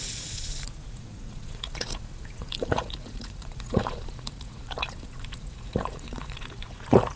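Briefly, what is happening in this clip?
Zero-sugar cola poured from a can over ice into a glass mug.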